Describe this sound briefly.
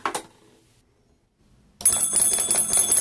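Small brass pooja bell rung rapidly by a striker driven by a 5 V DC motor, in two runs.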